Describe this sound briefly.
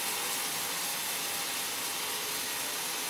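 Sawmill band saw cutting lengthwise through a large wooden block: a steady, high hissing sawing noise from the blade in the wood and the running machine.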